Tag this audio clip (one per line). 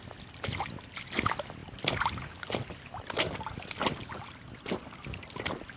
boots
field-recording
flooding
footstep
footsteps
liquid
rain-boots
step
steps
stomping
wading
walk
walking
water